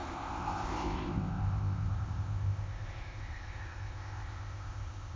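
Steady low rumble of a road vehicle, with a rushing swell that builds and fades about a second in.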